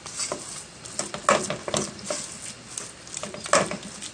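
A silicone spatula stirring and scraping a thick cooked flour-and-margarine dough around a stainless steel saucepan, faint and squishy, the dough pulling away clean from the pan's bottom. Two light knocks, about one and a half seconds in and again about three-quarters through.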